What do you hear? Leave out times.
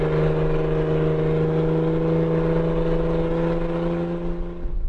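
A vehicle's engine driving along a sand track, heard from the cabin by a side window.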